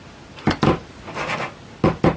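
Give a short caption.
Plastic clicks, knocks and short scrapes of a DeWalt bit case being closed and handled on a table: the clear polycarbonate lid snapping shut over the yellow case and being pressed down.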